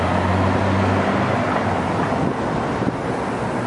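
Street traffic: a car's engine hum that fades after about a second, then steady traffic noise.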